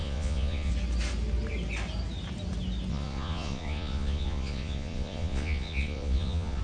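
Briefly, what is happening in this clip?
Outdoor ambience: small birds chirping in many short, quick calls over a steady low rumble.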